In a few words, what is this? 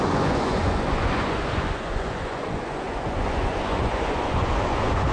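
ocean waves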